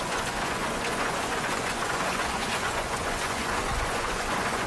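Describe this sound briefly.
Steady patter of light rain, an even crackly hiss.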